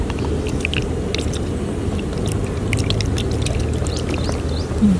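Wooden spoon stirring thin cake batter in a glass bowl, a wet sloshing, over a steady low outdoor rumble with scattered short high chirps.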